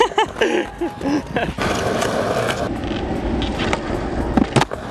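Skateboard wheels rolling over rough concrete, then sharp clacks of the board hitting the ground near the end as a nollie flip is landed. A person laughs in the first second or so.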